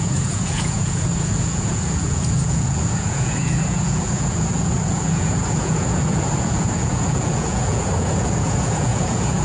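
Insects droning, one steady high-pitched tone without a break, over a steady low rumble. A faint short chirp comes about three seconds in.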